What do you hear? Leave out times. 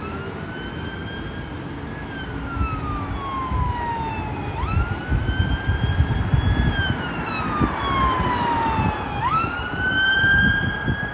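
Emergency vehicle siren wailing.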